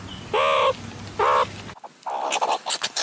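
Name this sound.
animal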